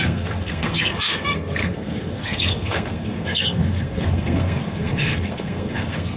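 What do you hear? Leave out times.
Caged canaries moving about an aviary, with scattered wing flutters and short chirps.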